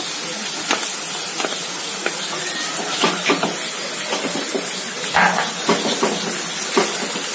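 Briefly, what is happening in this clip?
Spice masala sizzling in hot oil in a frying pan while a wooden spatula stirs it, with scattered knocks and scrapes of the spatula against the pan.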